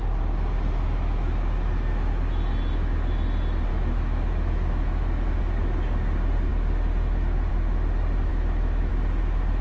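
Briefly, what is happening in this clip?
City bus idling at a stop, a steady low engine hum.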